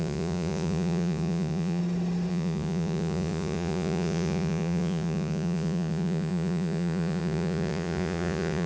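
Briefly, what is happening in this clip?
Boeing 717-200's rear-mounted Rolls-Royce BR715 turbofan heard inside the cabin beside it, running at idle with a steady loud drone that swells and fades slowly.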